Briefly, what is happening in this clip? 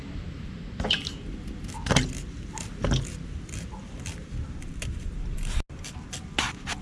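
Knife blade slicing through raw eggplant: a run of short, sharp cuts and scrapes at irregular intervals.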